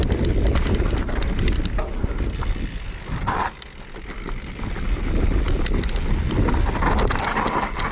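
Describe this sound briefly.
Mountain bike riding over a rough dirt trail: tyres rolling over dirt and gravel, the bike rattling and clicking over bumps, with wind rumbling on the microphone.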